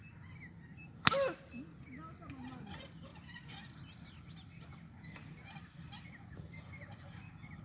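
Small birds chirping in short, scattered calls over a quiet field, with one sharp crack and a short falling cry about a second in.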